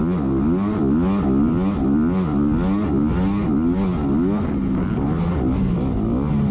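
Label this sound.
dirt bike engine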